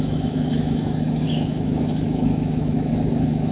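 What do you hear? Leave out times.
A small engine running steadily at one constant pitch.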